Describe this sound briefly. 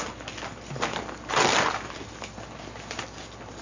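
Quilt fabric rustling as it is handled and folded in half.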